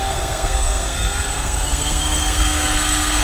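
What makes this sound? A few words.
model aircraft motor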